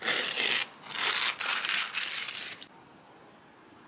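Crinkling and tearing of the protective wrapping on a new laptop as it is pulled off and crumpled, in three rustling stretches that stop about three seconds in.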